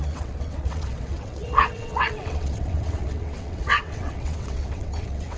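A dog barking three times, with two quick barks about two seconds in and one more near four seconds.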